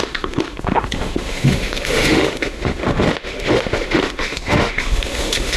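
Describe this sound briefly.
Close-up crunching and chewing of mouthfuls of shaved ice: a dense, irregular run of sharp crunches.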